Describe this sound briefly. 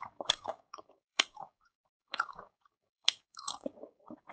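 Close-miked chewing and crunching of a meal of fried silkworm pupae with rice and leafy greens. It comes as many short, irregular crunches and mouth clicks.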